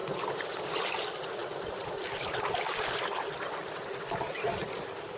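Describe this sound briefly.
Kayak paddles dipping and splashing in calm river water over a steady hiss.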